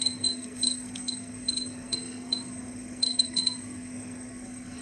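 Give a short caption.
Ecotest MKS-07 dosimeter giving short high beeps at irregular, random intervals, one for each particle its Geiger tube registers, with the tube now wired with correct polarity.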